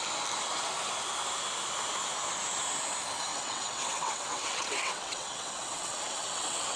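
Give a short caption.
Hornby model locomotives running on toy track: a steady whirring hiss from the small electric motors and wheels on the rails.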